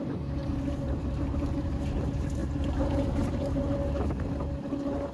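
Steady engine and road noise inside a slowly moving car: a low rumble with a constant hum.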